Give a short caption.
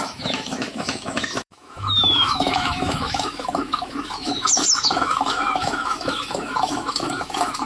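A soaked spray mix being strained through a plastic mesh strainer into a plastic bucket: a stick scrapes and stirs in the mesh with small clicks, and the liquid drips and trickles into the bucket. Birds chirp faintly in the background.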